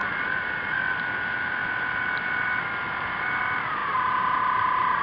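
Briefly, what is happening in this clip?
Electric motor whine from a radio-controlled model submarine, picked up through the water: several high whining tones over a faint hiss.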